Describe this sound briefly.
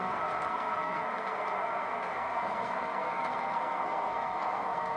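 Model railway train running on the layout: a steady whirring hum from the locomotive.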